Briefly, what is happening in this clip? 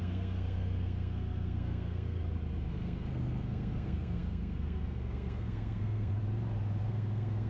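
Honda Talon X side-by-side UTV engine running steadily at low trail speed, its pitch rising and falling a little with the throttle, heard from the driver's seat.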